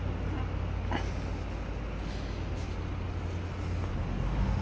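Steady low rumble of a large vehicle engine running, growing slightly louder toward the end.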